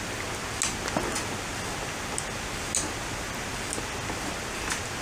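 Work-light rocker switch on a Harbor Freight 5-in-1 portable power pack clicking as it is pressed: two sharp clicks about two seconds apart, with a few fainter ticks around them. The switch is being worked to show the intermittent LED work light, a fault caused by high-resistance contacts in the rocker switch.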